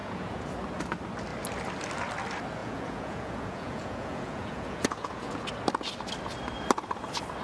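Tennis ball struck by rackets on a hard court: a serve and a short rally, sharp hits about a second apart in the second half, over a steady low stadium hum. A few lighter taps come earlier.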